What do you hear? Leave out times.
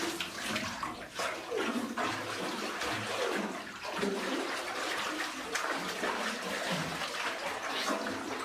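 Pool water churning and splashing around a swimmer: a steady rush of water with uneven surges.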